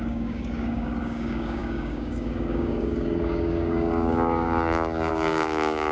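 Stearman 450 biplane's Pratt & Whitney R-985 radial engine droning steadily in aerobatic flight, its pitch rising in the second half.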